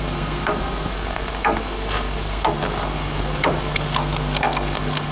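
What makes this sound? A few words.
clock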